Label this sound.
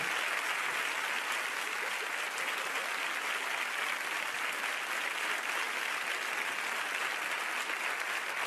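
audience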